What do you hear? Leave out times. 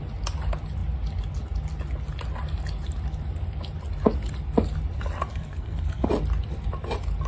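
Small dogs eating: a Pomeranian licking wet food off a spoon and Shih Tzus chewing from their bowls, heard as scattered wet smacks and light clicks over a steady low hum.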